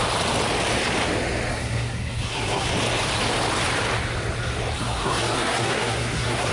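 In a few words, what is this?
waves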